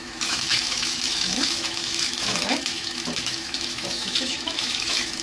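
Hot dog sausages sizzling in hot fat in a frying pan; the sizzle starts suddenly about half a second in and then runs steadily.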